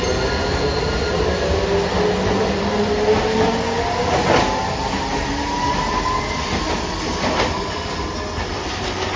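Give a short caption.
Hiroden 3900-series articulated tram pulling away from the platform. Its motors whine, rising steadily in pitch as it speeds up.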